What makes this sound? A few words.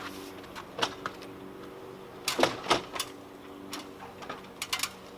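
metal hardware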